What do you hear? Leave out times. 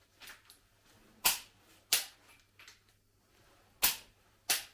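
Click-type torque wrench tightening the cylinder head bolts of a Volvo D67C diesel in sequence.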